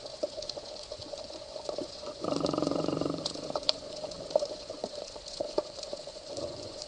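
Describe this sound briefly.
Underwater reef ambience heard through a camera's waterproof housing: a steady crackle of many small clicks, typical of snapping shrimp on a rocky seabed.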